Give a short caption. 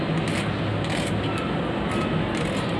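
A knife cutting a small onion held in the hand into small pieces, making a series of light, irregular clicks as the blade goes through, over a steady background noise.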